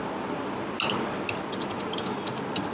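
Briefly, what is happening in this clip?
Typing on a computer keyboard.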